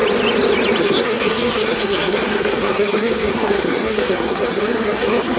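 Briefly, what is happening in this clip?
Honeybees humming around an opened hive: a faint, steady low drone that holds one pitch throughout.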